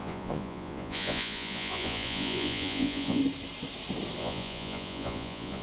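Old-style electric multiple unit local train passing close by, with wheel knocks over rail joints. About half a second in, a loud steady hiss starts suddenly and carries on.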